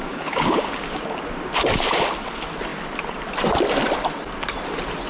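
A hooked fresh-run salmon splashing in the shallows at the river's edge, three splashes with the second the loudest, over the steady rush of the river current.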